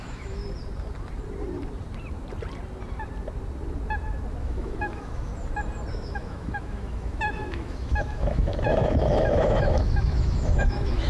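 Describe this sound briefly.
Geese honking: a run of short, repeated honks that grows louder.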